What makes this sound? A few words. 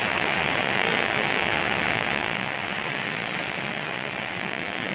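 crowd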